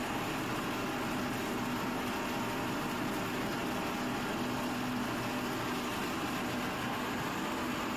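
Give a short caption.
Steady, loud machinery noise of a snack-pellet extrusion line running: motors, fans and conveyors together, with a constant hum under an even rushing noise.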